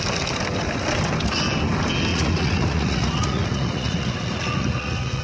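Automatic car wash heard from inside the car: spinning cloth brushes slapping and scrubbing over the windshield and body through water spray, over a steady low rumble of the wash machinery, with frequent short slaps.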